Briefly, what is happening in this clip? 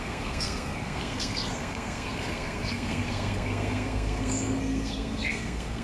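Wild birds chirping and calling in short, scattered notes over a steady low outdoor rumble.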